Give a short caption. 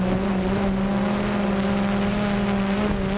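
Multirotor drone's electric motors and propellers, heard from its onboard camera: a steady hum whose pitch steps down and back up several times as the throttle changes during the descent.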